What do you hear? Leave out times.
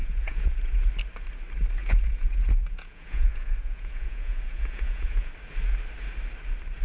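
Downhill mountain bike riding fast over loose gravel and rock, heard from a helmet-mounted camera: heavy wind buffeting on the microphone over tyre noise and rattling from the bike, with a few sharp knocks from stones.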